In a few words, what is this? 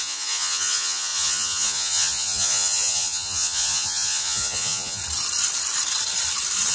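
vacuum cleaner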